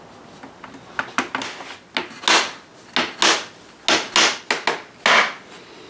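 A small hammer tapping at the corner of a wooden mirror frame: about a dozen sharp, irregular knocks that begin about half a second in and grow louder partway through.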